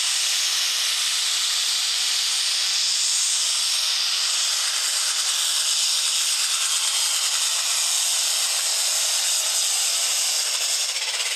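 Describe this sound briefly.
Light super stock pulling tractor's turbocharged diesel engine running flat out under load during a pull.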